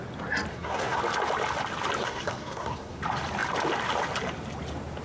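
A hooked trout thrashing and splashing at the surface of a creek while it is reeled in, in two bouts of splashing of about two seconds and one second.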